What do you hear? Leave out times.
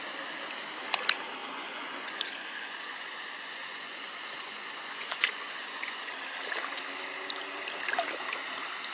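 A bass held by the lip at the surface of a pond, splashing and kicking in the water.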